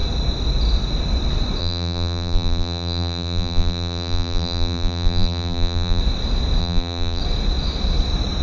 22:30 Film and Television Institute, Pune, India - back garden ambience
operating artist: Sukanta Majumdar
Pune District, Maharashtra, India, 25 February 2022